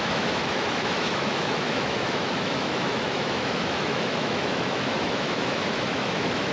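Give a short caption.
Steady rush of white water from the Niagara River rapids.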